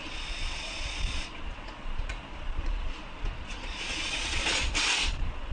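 Power ratchet spinning 10 mm bolts in on a Honda K-series transmission, in two runs: a steady whirring one at the start and a louder one about three and a half seconds in.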